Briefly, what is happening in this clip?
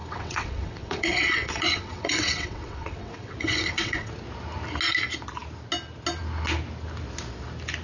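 Metal fork and knife clinking and scraping against a dinner plate in irregular clusters while food is cut and gathered, each tap with a short ring.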